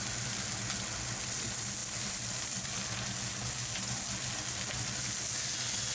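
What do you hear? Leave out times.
Raw hamburger patties sizzling steadily in a frying pan over high heat, which the cook says was too strong.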